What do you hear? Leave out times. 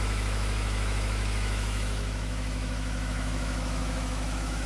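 Atlas Copco XAS 85 towable air compressor's diesel engine running at a steady idle.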